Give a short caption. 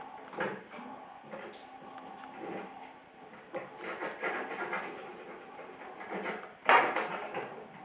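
Scraping and clattering of plastic aquarium pipework being cleaned of algae with the back of a knife, with a handful of sharp knocks scattered through.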